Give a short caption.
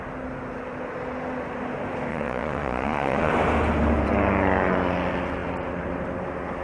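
A bus passing close by the bicycle.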